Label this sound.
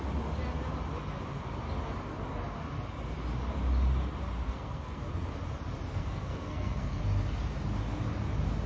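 vehicle engine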